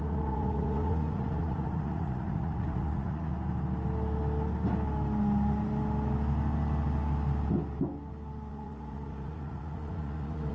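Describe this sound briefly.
Caterpillar M318C wheeled excavator's diesel engine running as the machine turns and moves, with a whine that rises and falls in pitch.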